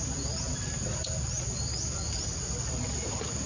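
Forest insects droning steadily at a high pitch, with short rising chirps repeating every second or so and a single sharp click about a second in.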